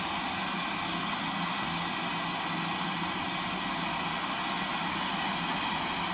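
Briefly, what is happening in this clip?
GWR steam locomotive moving slowly tender-first past the platform, hissing steam.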